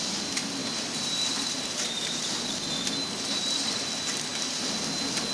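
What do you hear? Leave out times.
Horizontal flow-wrap packing machine running steadily as it feeds printed film and wraps foam pads, a constant mechanical drone with a thin high whine held throughout.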